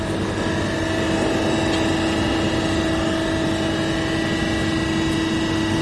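Steady electric hum of a busbar processing machine's hydraulic pump motor running idle, holding several unchanging tones at an even level.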